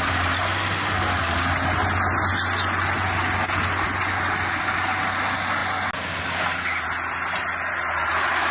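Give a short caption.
Diesel engines of a Komatsu D20P crawler bulldozer and a dump truck running steadily under load.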